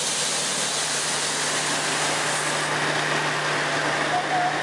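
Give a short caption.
D13E diesel locomotive's engine running with a steady low hum as it hauls its train past.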